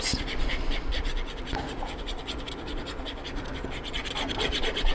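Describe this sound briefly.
Fine tip of a squeeze glue bottle scratching across white cardstock in quick, repeated strokes as glue is scribbled onto the paper.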